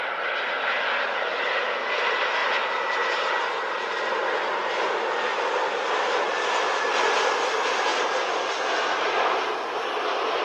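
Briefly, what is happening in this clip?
Airbus A320-family twin-jet airliner on landing approach, its engines making a steady jet noise with a high whine that slowly falls in pitch.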